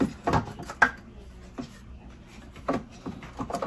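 A cover being handled and worked into place on a refrigerator's ice maker: a handful of irregular light clicks and knocks, the loudest about half a second in.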